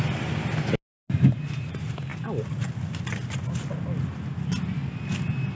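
A steady low hum with faint distant voices and a few light clicks; the sound drops out briefly about half a second in.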